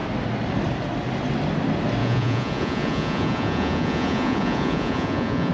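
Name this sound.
vehicle horn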